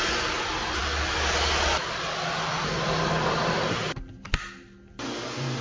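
Dyson V15 Detect cordless stick vacuum running with a steady rush of air, in short clips that change abruptly about two seconds in. The sound drops away about four seconds in, with a single sharp click, then the vacuum runs again near the end.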